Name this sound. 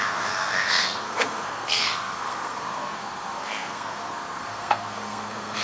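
gull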